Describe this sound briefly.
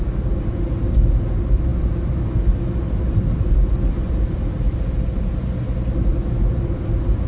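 Car driving on an open road, heard from inside the cabin: a steady low rumble of engine and tyres, with a few small thumps from bumps in the road.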